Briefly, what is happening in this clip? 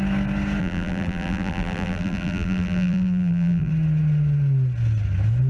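Racing car engine heard from the open cockpit.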